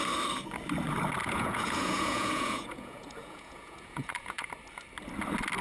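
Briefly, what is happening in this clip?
Heard underwater: a scuba diver breathing through a regulator.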